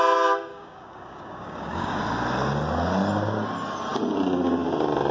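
A semi truck's air horn is held and cuts off just under half a second in. Then the diesel engine of a lit-up semi tractor passing close by takes over, its pitch rising twice as it pulls past.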